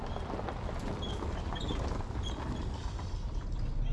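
Tyres of an SUV towing a small trailer crunching and crackling over a gravel road as it drives by, over a low steady rumble.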